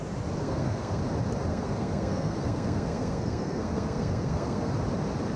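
Wind buffeting the microphone: a loud, steady, irregular low rumble that rises sharply at the start.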